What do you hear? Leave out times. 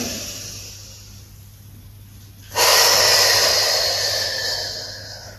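A woman taking two long, deep, audible breaths in time with a Pilates cat stretch.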